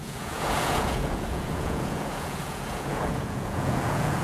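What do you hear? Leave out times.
Automatic car wash heard from inside the car: a steady rush of water spray over the body and windows, with a low rumble underneath.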